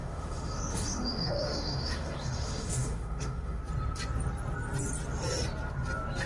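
A small bird chirping: a quick run of about ten short high notes about a second in, over faint outdoor background. A brief louder noise comes right at the end.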